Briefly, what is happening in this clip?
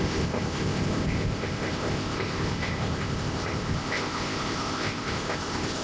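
Elevated subway train running at speed on the local track through a station without stopping: steady rumble with clickety-clack of the wheels over rail joints.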